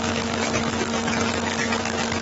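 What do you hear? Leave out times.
Low room noise: a steady faint hum over hiss.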